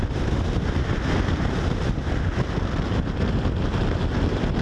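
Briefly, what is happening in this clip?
Steady wind noise buffeting a GoPro's microphone on a Yamaha FJR1300AE motorcycle cruising at motorway speed, with the bike's engine and tyre noise mixed in beneath.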